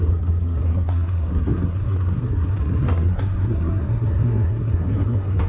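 On-ride sound of a Wacky Worm family roller coaster car running along its track: a loud, steady low rumble, with a couple of sharp clicks about three seconds in and another near the end.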